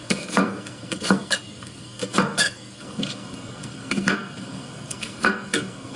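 Sharp steel kitchen knife slicing a Korean green onion into rounds on a plastic cutting board: about ten separate knocks of the blade on the board, coming unevenly one or two a second.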